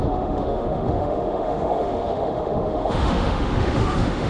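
Sea surf breaking and washing over rocks, with wind buffeting the microphone. The rush turns brighter and hissier about three seconds in.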